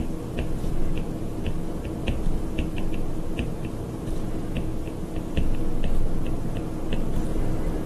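Stylus tip tapping and clicking on a tablet's glass screen while words are handwritten: short, sharp, irregular ticks, about two to four a second, over a steady low hum.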